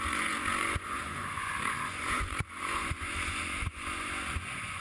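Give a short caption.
Honda CRF450 dirt bike's single-cylinder four-stroke engine pulling away and running hard around a motocross track, heard from a helmet-mounted camera.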